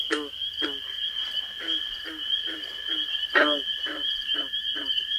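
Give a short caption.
Night woodland chorus.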